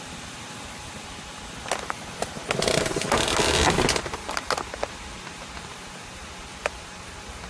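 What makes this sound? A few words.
handling noise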